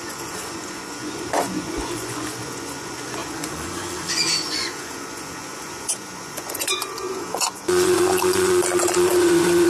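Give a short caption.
A metal ladle clinks and scrapes against a metal wok in irregular knocks while lomi noodles are stirred and cabbage is added.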